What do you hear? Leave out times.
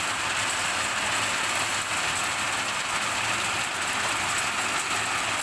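Stone gorabal polishing machine running, its motor giving a steady hum under a dense rushing rattle of nuts tumbling through it and pouring down the chute.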